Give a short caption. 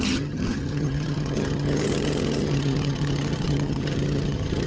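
2005 Suzuki RM-Z450's single-cylinder four-stroke engine running under throttle while being ridden, its pitch climbing and dropping as it accelerates and shifts.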